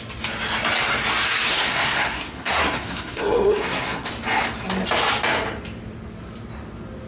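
A foil-lined baking dish being handled and put into an oven: rustling and clatter of cookware, with one sharp knock about two and a half seconds in.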